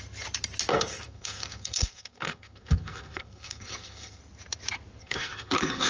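Clutch friction plates being handled and set into a plastic ice cream pail: a scatter of light, sharp clicks and clatters, busier near the end.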